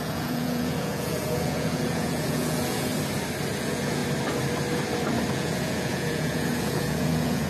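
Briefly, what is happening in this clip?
SDLG E6210F crawler excavator's diesel engine running steadily as it digs and loads soil.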